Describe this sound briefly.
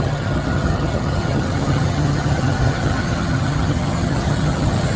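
A John Deere X9 1100 combine harvester running flat out while threshing wheat, together with a tractor pulling a grain trailer alongside: a loud, steady din of diesel engines and threshing machinery.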